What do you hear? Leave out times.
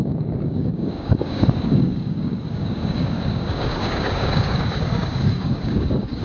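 Wind buffeting a helmet-mounted camera's microphone as a downhill mountain bike descends a snow course at around 40 km/h, with the bike and tyres rumbling over the snow underneath.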